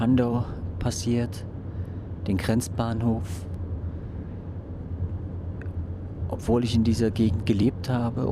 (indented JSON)
{
  "title": "on the train 01814 Bad Schandau, Deutschland - Bahnimpressionen",
  "date": "2012-11-17 20:08:00",
  "description": "i started my own little 2nd Law World Tour from MUSE. chapter one VIENNA 19NOV 2012: On the train from berlin to vienna. at the end of germany...(pcm recorder olympus ls5)",
  "latitude": "50.91",
  "longitude": "14.17",
  "altitude": "132",
  "timezone": "Europe/Berlin"
}